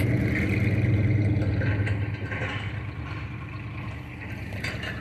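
Engine idling steadily with a low hum, growing gradually fainter.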